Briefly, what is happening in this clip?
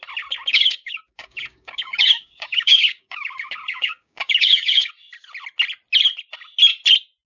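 Male budgerigars chirping and chattering in a quick, unbroken stream of short notes and squawks.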